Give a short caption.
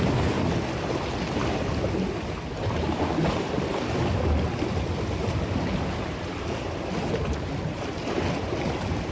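Wind buffeting the microphone over the rush and slosh of choppy lake waves.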